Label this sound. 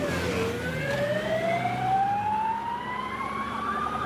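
siren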